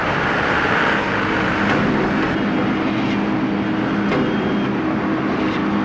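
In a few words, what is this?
machinery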